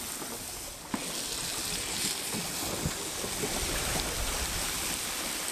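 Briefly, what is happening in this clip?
Steaks sizzling on a rail-mounted gas barbecue: a steady, loud hiss, with wind and sea rush rumbling underneath at times.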